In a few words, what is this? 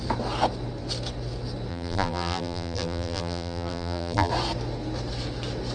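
knife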